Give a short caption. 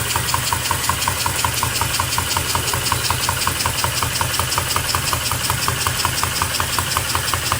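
Twin-cylinder steam engine running at a steady speed: a faint, rapid, even beat that keeps up without change.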